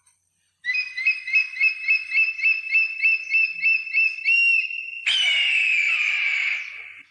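Bald eagle calling: a rapid chatter of high, piping notes, about four a second, ending on a held note. Then a long, hoarse, falling scream about five seconds in, and another starting just before the end.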